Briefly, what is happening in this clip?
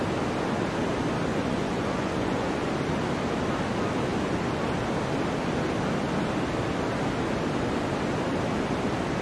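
Steady pink noise, an even hiss that never changes in level, serving as the masking track of a subliminal recording.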